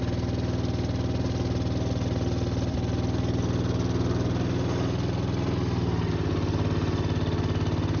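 Gravely 8163-B garden tractor engine running steadily at idle, warming up shortly after a cold start in the snow.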